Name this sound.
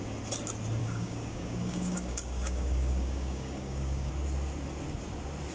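vehicle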